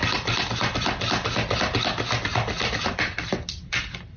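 A deck of tarot cards being shuffled by hand: a fast run of light clicking taps that thins to a few scattered taps near the end.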